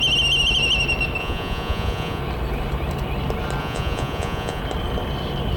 United States Minor Outlying Islands - Laysan albatross soundscape ...
Sand Island ... Midway Atoll ... soundscape ...laysan albatross ... white tern ... black noddy ... bonin petrel ... Sony ECM 959 one point stereo mic to Sony Minidisk ... background noise...